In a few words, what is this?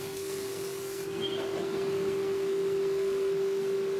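sander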